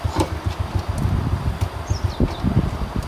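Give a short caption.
A motorcycle engine idling with a low, rapid putter.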